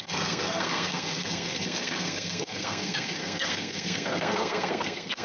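Spaghetti all'assassina sizzling as it fries in a pan, with a few faint ticks of a utensil stirring it. The steady sizzle picks up under half a second in, as the pasta crisps in the pan.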